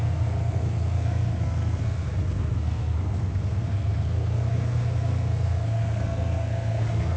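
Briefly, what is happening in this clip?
Off-road buggy's engine running steadily as it drives along, a loud low drone with a steady higher tone over it.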